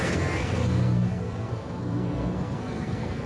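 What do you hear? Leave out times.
Passing road traffic close by.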